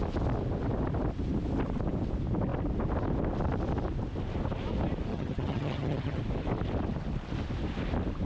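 Strong wind buffeting the microphone, steady throughout, over wind-blown chop and paddle strokes splashing around a surfski.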